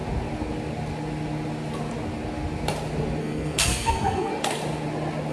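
Steady mechanical hum with a few sharp knocks about three, four and four and a half seconds in, the one near four seconds the loudest.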